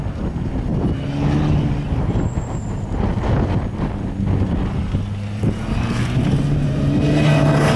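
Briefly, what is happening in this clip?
Mitsubishi Lancer Evolution rally car on a gravel stage, its turbocharged four-cylinder engine revving hard through the gears as it slides through a corner. The revs climb and hold, with gravel spraying loudest as it passes.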